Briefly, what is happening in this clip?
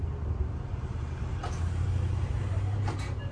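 Steady low rumble of a road vehicle running, like a bus.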